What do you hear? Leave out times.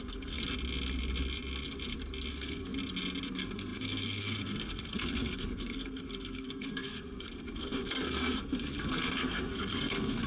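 Side-by-side utility vehicle running steadily under way.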